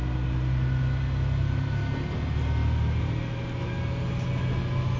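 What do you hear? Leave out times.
Diesel railcar running along the line: wheels and engine make a steady rumble.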